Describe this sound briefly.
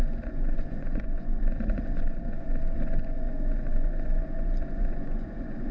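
In-cab sound of a 1995 Mitsubishi Delica 2.8 turbo-diesel driving along a dirt track: the steady drone of the engine with a faint whine that wavers slightly in pitch.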